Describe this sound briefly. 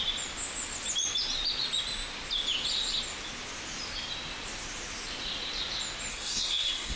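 Several small birds chirping and twittering in quick, high calls that come in clusters.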